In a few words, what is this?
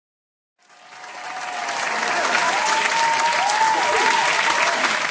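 applause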